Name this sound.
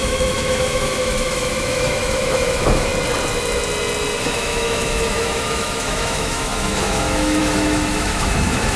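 rain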